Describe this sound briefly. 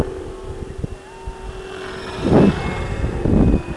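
Electric 700-size Rave 90 RC helicopter on a 6S setup flying overhead at low head speed: the rotor whirs while a thin motor and gear whine glides down and back up in pitch as it passes.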